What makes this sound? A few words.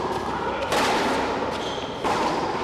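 tennis racket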